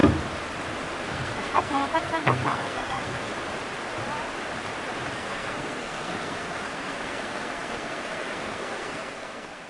Chaos du Chéran, Sent. de la Passerelle, Cusy, France - Pas passerelle
Traversée de la passerelle du Chéran à Cusy, chaussures de vélo aux pieds.
Auvergne-Rhône-Alpes, France métropolitaine, France, August 2022